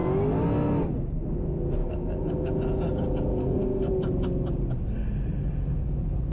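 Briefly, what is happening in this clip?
Boosted Ford Mustang Mach 1 V8 heard from inside the cabin, cruising steadily.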